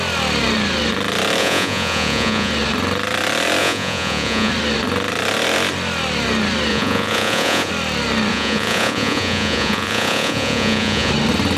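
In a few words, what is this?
motorcycle engine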